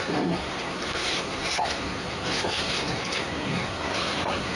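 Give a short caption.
Cardstock pages and fold-out flaps of a handmade mini scrapbook album being turned and opened by hand: soft paper rustling with a few light taps and flicks.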